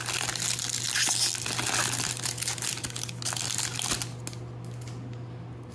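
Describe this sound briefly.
Plastic-foil wrapper of a 2020 Topps Opening Day baseball card pack being torn open and crinkled by hand.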